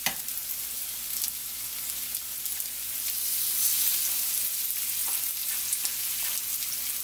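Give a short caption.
Batter-coated eggplant slices sizzling as they pan-fry in oil in a nonstick frying pan.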